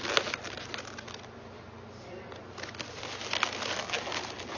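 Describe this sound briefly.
Lime-green latex twisting balloon being rubbed and twisted by hand, with rubbery squeaks and crinkly rubbing throughout.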